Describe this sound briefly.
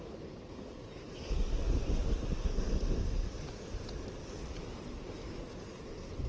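Wind rumbling on the microphone over surf washing against the rocks of a jetty.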